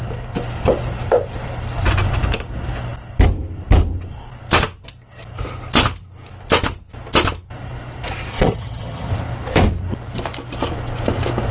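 Cedar boards being handled and knocked together during birdhouse assembly: about ten sharp wooden knocks and clacks at irregular intervals, some close together.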